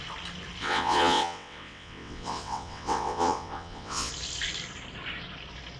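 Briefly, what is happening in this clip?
Water running from a kitchen tap into a sink, with dishes and utensils clattering and knocking.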